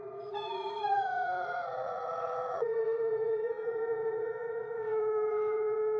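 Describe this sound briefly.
Female Canadian/Rocky Mountain gray wolf howling.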